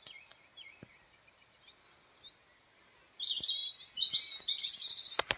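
Wild birds singing and chirping, sparse at first and busier and louder from about halfway through. A few sharp clicks near the end.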